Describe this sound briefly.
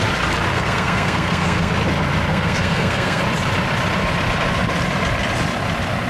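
A heavy engine running steadily at idle, growing a little louder.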